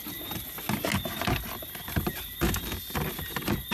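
Scattered knocks and clicks of hands working in a car's footwell under the dashboard, the sharpest two close together about a second in.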